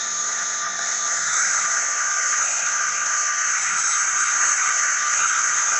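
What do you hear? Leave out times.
Built-in air assist of a Sculpfun S30 Pro diode laser engraver blowing through the brass nozzle: a steady hiss with a thin steady high tone. It swells louder.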